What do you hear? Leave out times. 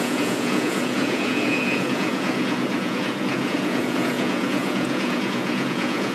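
Metal lathe running under a cut, turning a steel R8 tool shank: a steady machine drone with a low gear hum.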